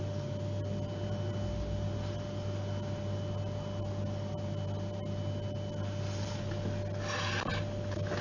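A steady low hum. Near the end, a ceramic cake plate is shifted on a granite countertop, giving a few short scraping rubs and one sharp knock about seven and a half seconds in.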